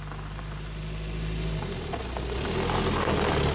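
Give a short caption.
A car driving toward and past on a snow-covered road.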